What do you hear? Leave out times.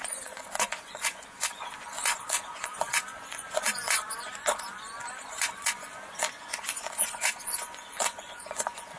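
Kitchen knife slicing bilimbi (kamias) fruit on a cutting board.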